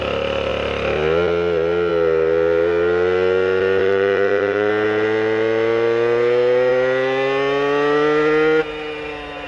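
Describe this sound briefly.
Italkit-tuned Puch E50 two-stroke moped engine under way.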